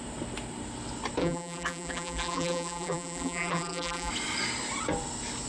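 About six scattered knocks and clunks as an aluminium intercooler and its charge pipe are handled and set into place in an engine bay.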